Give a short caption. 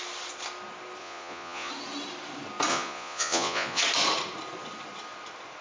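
Compac C3 tray lidding machine being loaded and worked by hand.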